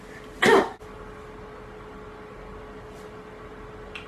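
One short, sharp, breathy vocal burst from a boy, well under a second, about half a second in. A faint steady hum follows.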